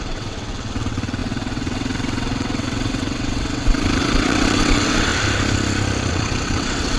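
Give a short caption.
Quad ATV engine running while riding a dirt trail, its sound swelling and easing as the throttle changes.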